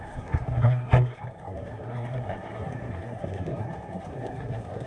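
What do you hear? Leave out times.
Scuba diver's exhaled regulator bubbles rumbling and gurgling, muffled through an underwater camera housing. A brief hiss comes between bubble bursts, and there is a single knock late on.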